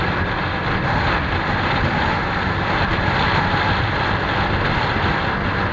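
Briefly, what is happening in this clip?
Honda PCX scooter under way: its engine running steadily, mixed with wind and road noise.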